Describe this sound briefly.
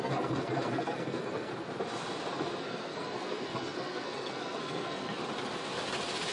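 Automatic car wash working over the car, heard from inside it.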